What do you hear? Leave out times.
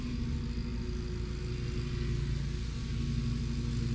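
Ferris ISX800 zero-turn mower's 27 hp engine running steadily under load while mowing.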